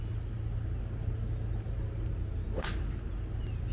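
Golf club striking a golf ball on a full swing: one sharp click almost three seconds in.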